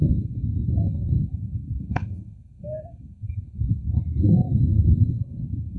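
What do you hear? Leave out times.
A baseball bat hitting tossed balls in batting practice.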